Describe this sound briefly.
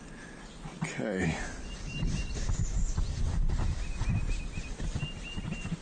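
Scattered clicks and knocks from tools and a grease tube being handled during outboard work, with faint bird chirps in the background.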